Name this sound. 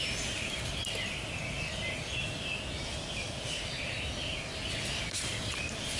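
hand tools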